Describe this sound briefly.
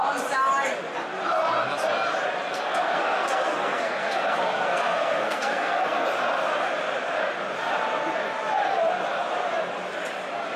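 Crowd at a football match: a steady babble of many voices.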